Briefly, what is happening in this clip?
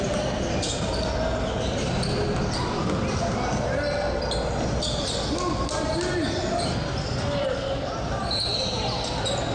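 Basketball dribbled on a hardwood gym floor, repeated sharp bounces echoing in a large hall, over the talk and shouts of players and spectators, with a couple of brief high squeaks that sound like sneakers on the court.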